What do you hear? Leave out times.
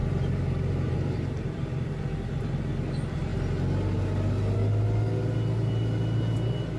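New Holland TS6020 tractor's diesel engine running steadily under load while pulling a corn planter, heard from inside the cab.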